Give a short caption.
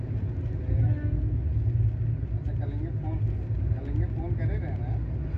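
Passenger train running at speed, heard from inside the coach: a steady low rumble, with faint passenger voices in the background.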